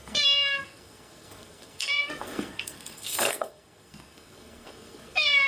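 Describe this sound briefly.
Ginger tabby cat meowing: three short calls.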